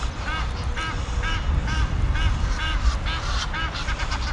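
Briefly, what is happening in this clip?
Wind buffeting the microphone on the bank while a carp is played on a bent rod.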